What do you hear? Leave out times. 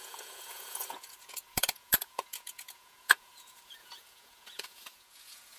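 Kitchen tap running into a stainless-steel sink, with scattered clinks and knocks as a brush and small parts are rinsed.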